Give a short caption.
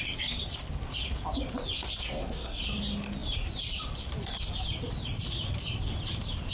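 Dry rattan strands rustling and clicking as a basket is woven by hand: an irregular run of light ticks and scrapes as the strands are threaded through the weave and pulled tight.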